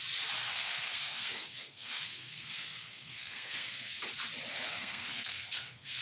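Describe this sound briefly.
Hand sanding and rubbing on the painted surface of a balsa model airplane.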